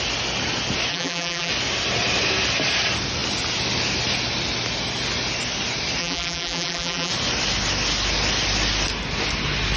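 Juice Box solution sprayer wand spraying cleaning solution against house siding: a steady hiss of spray.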